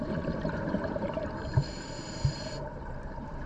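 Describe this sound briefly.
Scuba diver breathing through a regulator underwater.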